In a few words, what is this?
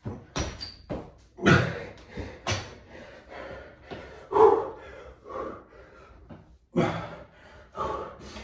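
breathing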